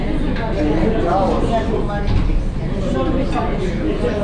Köln Mülheim, Keupstr. - Kilim restaurant
Köln Mülheim, Keupstr., Kilim restaurant revisited, same dinner as always...
(Sony PCM D50, OKM2)